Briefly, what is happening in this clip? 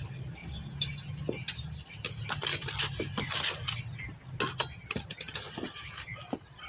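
Small metal garden trowel scooping sand from a plastic bucket and scattering it onto bare soil: gritty scraping and sprinkling in several short spells, with sharp taps.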